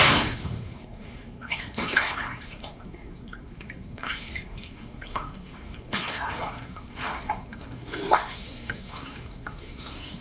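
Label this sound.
water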